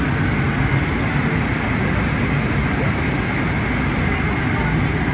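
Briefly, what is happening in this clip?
Steady cabin noise of an airliner in cruise: engine and airflow noise heard from inside the cabin.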